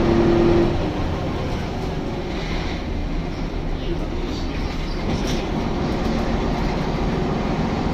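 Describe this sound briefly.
A 1998 Jelcz 120M city bus under way, heard from inside the passenger saloon.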